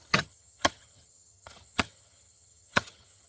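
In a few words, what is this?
machete chopping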